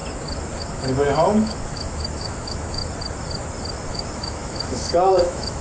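Crickets chirping in a steady, even pulse, about four chirps a second, over a faint continuous hiss. A person's voice makes a short sound with falling pitch about a second in, and a louder short vocal sound about four and a half seconds in.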